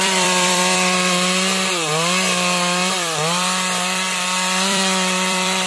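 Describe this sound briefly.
Two-stroke chainsaw ripping a log lengthwise into boards, its engine running steadily under load.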